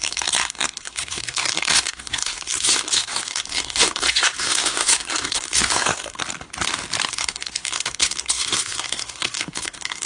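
Plastic foil wrapper of a Panini Contenders trading-card pack crinkling as it is worked open and crumpled by hand. It is a dense, crackly rustle that stops about a second before the end.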